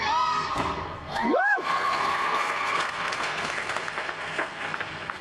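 Crowd cheering and applauding, with a loud rising-and-falling whoop from one voice just under one and a half seconds in. The clapping fades toward the end.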